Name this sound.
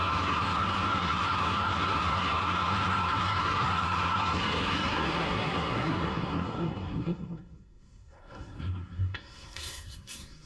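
lathe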